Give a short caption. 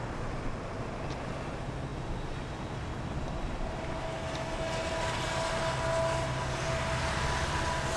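A large vehicle engine running close by.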